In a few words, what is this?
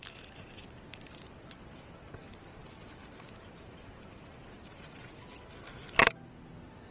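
fishing hook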